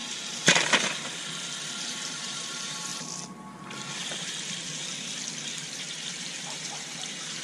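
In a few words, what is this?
water stream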